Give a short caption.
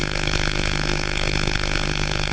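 Steady electrical hum with a faint hiss and no programme sound: the empty audio track of a Betamax videotape transfer.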